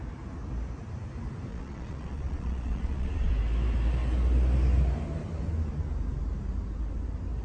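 Street traffic with a heavy concrete mixer truck's engine running close by, a steady deep rumble that swells loudest about three to five seconds in.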